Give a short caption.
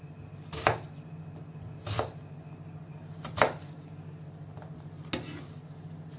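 Kitchen knife chopping white radish (daikon) into cubes on a wooden cutting board.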